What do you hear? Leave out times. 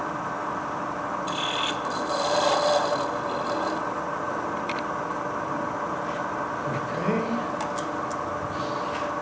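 Wood lathe running steadily with a constant hum.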